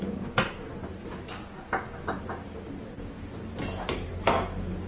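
A series of sharp clicks and knocks as an LED ring light is fitted onto a trinocular microscope and its cable is handled, the loudest about half a second in.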